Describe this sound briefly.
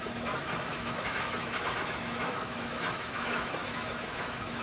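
Heavy rail-mounted stacker-reclaimer and conveyor machinery running with a steady rattling hiss.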